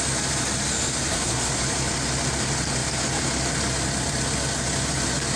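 Toyota Hilux pickup's engine running steadily as the truck wades through a fast, churning river, under a steady rush of water.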